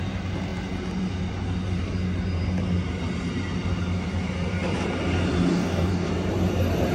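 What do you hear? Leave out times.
Container wagons of a long freight train rolling past close by: a steady rumble of steel wheels on the rails, with a continuous low hum beneath it.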